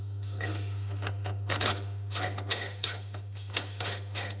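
Irregular metallic clicks and scrapes of a threaded steel coilover sleeve being screwed together by hand while it is clamped in a vise, with a steady low hum underneath. The clicking starts a little under two seconds in.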